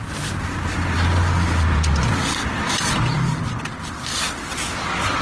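Breaker bar and socket being strained against a seized 13 mm sump drain plug that does not come loose: a low rumble, with two sharp clicks in the middle.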